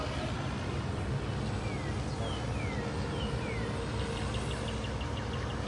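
A bird calling over a steady low outdoor rumble: four short falling high notes in the middle, then a quick run of high ticks, about six a second, near the end.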